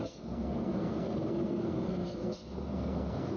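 Heavy diesel truck engines running under load while tanker trucks pull through a steep hairpin bend: a steady low drone that dips briefly twice.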